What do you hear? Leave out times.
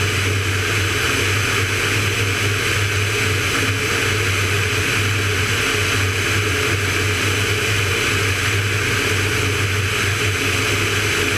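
Van's RV-9A light aircraft's piston engine and propeller droning steadily in cruise flight, with a constant rushing hiss of airflow over it.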